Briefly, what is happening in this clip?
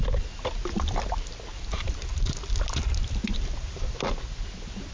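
Wind buffeting an outdoor microphone, a rumbling, gusting low roar. Scattered small clicks and knocks come from handling a fishing hook, line and catch.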